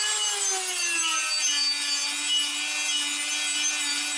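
Small electric rotary tool with a sanding bit running against the cast-iron brake disc, a steady motor whine over a high grinding hiss. The pitch sags slightly about one and a half seconds in and then holds steady. The disc surface is being sanded smooth to stop the brakes squealing.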